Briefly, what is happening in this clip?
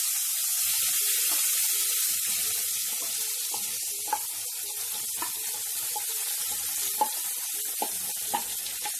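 Onion, raw mango and green chilli paste sizzling loudly as it hits hot mustard oil in a kadhai, a steady hiss that slowly eases.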